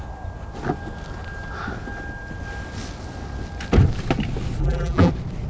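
Two doors of a Toyota SUV slammed shut, one about four seconds in and the second a little over a second later, over a low steady rumble. A faint, high, steady tone stops at the first slam.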